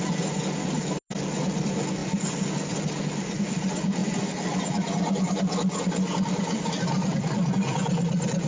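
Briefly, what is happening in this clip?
Small-block V8 on E85 with a CSU blow-through carburetor idling as it warms up.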